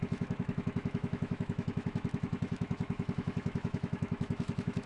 Sound effects > Vehicles
250814 174855 PH Bangka
Bangka (take 2). In the Philippines, Bangka is a small outrigger boat used by people for fishing Here, I’m travelling in one of these small boats with a young cute girl (7 years old) who’s sitting in front of me and laughing some times when the waves splash on the boat, while her father is driving on the back. Please note that I pointed the recorder to the right outrigger of the bangka, so that one can hear the water on it, while the little girl on the front faces to the left microphone, and her father and the motor of the boat face to the right mic. At the end of the recording (#3:58), as we’re approaching the shore, the man turns off the engine and says in Tagalog language : ‘’There are big waves over there.’’. Recorded in August 2025 with a Zoom H5studio (built-in XY microphones). Fade in/out applied in Audacity.